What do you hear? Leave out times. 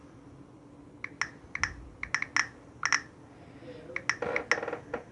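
Phone on-screen keyboard key-press clicks while a text message is typed.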